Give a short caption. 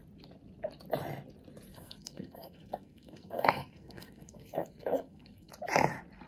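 A toddler eating: a metal spoon scraping and knocking on the plate as he scoops food, with close chewing and mouth sounds between the scoops.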